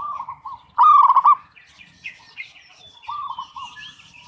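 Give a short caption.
Zebra dove (perkutut) cooing: phrases of rolling coos.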